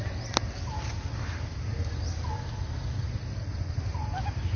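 Outdoor ambience: a steady low rumble with a thin high whine above it. Three short, slightly falling animal calls come about a second and a half apart, and a single sharp click sounds just under half a second in.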